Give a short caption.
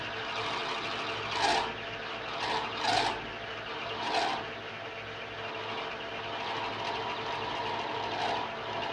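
Small metal lathe switching on and running steadily with a gear whine, its chuck spinning a short workpiece.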